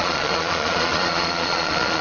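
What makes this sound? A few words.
vacuum cleaner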